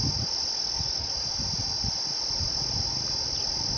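Steady, high-pitched chorus of insects, with a faint uneven low rumble underneath.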